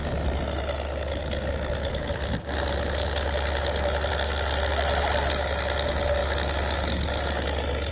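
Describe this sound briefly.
Simulated engine sound from a 1/10-scale RC Jeep Wrangler JK Rubicon crawler's sound module, a steady running engine note through its small speaker as the truck crawls along.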